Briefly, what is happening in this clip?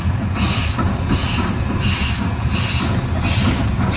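Steam locomotive hauling a train across a bridge.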